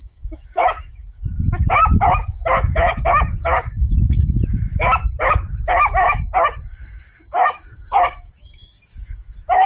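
A single dog barking repeatedly in quick runs of two to five short barks with pauses between, the way a hound gives voice while running a rabbit's track.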